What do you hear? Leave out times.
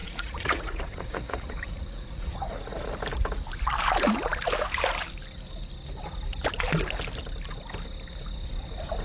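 A canoe being poled through shallow water.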